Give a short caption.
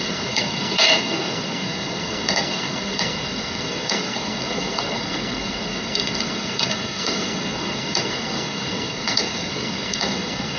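About a dozen light, sharp clicks and taps at irregular intervals, some in quick pairs.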